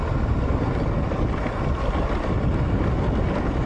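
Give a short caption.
Dirt bike engine running steadily under way on a rough dirt trail, mixed with wind buffeting the microphone.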